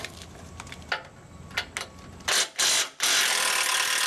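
Cordless impact driver with a 15 mm socket hammering on a tow-hook bolt on a pickup's frame to loosen it: a few light clicks of the socket being handled, then two short bursts about two and a half seconds in and a longer continuous run of hammering.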